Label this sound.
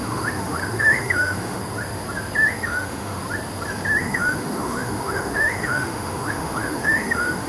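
animal calls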